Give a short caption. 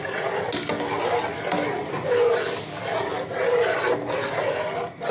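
Steel spoon stirring simmering milk-and-rice kheer in a metal pot, scraping through the thickening milk, with a few light clinks of the spoon against the pot.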